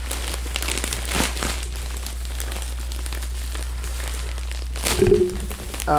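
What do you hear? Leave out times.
Plastic poly mailer bag crinkling and rustling as it is pulled and torn open by hand, in many small irregular crackles.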